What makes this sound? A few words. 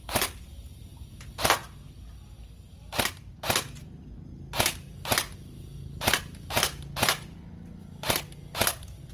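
airsoft gun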